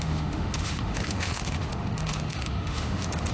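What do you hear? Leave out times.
Plastic and foil candy wrappers crinkling and rustling in the hands, in short irregular crackles with a couple of sharper clicks, over a steady low background hum.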